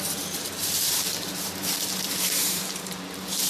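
Thin plastic bag rustling and crinkling as hands wrap and press a ball of dough in a steel bowl, with one sharp click about two and a half seconds in. A steady low hum runs underneath.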